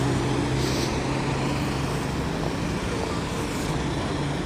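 Busy city road traffic: a steady engine hum from a nearby vehicle over the wash of passing cars and tyres, the hum easing after about two seconds.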